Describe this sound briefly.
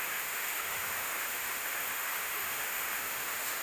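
Small jungle stream flowing, a steady rush of water.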